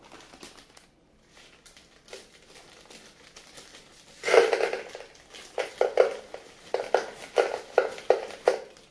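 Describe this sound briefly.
Dry spaghetti poured from its plastic packet into a tall plastic storage container.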